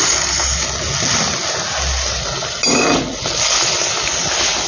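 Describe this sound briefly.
A steel ladle stirs and turns instant noodles in a steel pot, knocking and scraping against the pot several times, over the steady hiss of the noodles cooking in a little water on the heat.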